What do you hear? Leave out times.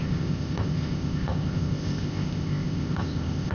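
Table tennis rally.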